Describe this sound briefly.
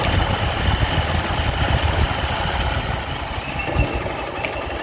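A motor vehicle's engine and road noise heard while driving: a steady low rumble with a few light clicks along the way.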